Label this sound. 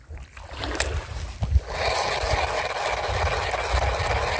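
fishing reel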